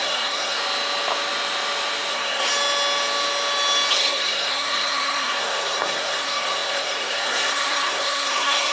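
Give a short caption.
A Freud FT3000VCE router mounted in a router table runs at a steady whine.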